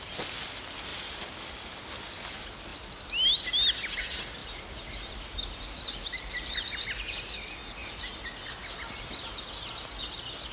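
Wild birds singing over a faint steady outdoor background: a short run of quick sweeping whistled notes about two and a half to four and a half seconds in, the loudest part, followed by softer scattered chirps.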